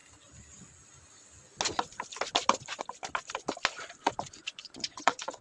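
Wooden spatula stirring a pan of cooked double beans and masala, with a quick, irregular run of scrapes and knocks against the pan starting about one and a half seconds in.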